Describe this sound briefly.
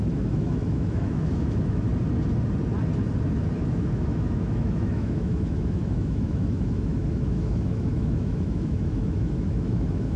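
Steady, loud cabin noise inside a Boeing 737-700 airliner: the rush of its CFM56 jet engines and the airflow.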